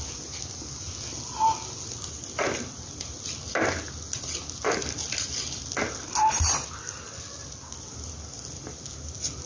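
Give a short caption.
Scattered clinks and knocks of metal skewers, grill tray and plates being handled while grilled chicken tikka is served.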